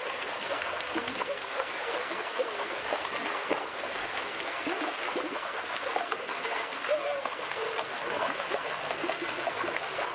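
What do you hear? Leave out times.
Shallow forest stream flowing over rocks: a steady babble of running water full of small gurgles.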